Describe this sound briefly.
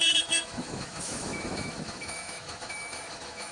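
BharatBenz 2823C tipper truck's reversing alarm beeping at an even pace over the steady running of its diesel engine.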